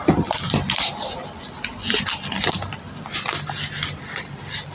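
Thin plastic protective sleeve crinkling and rustling as it is slid off a new smartphone, with irregular small clicks and crackles while the phone is handled.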